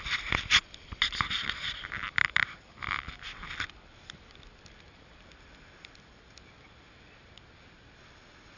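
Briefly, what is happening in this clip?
Handling noise on the camera.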